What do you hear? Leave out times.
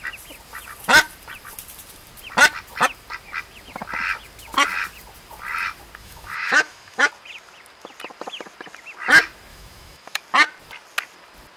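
Newly hatched ducklings peeping.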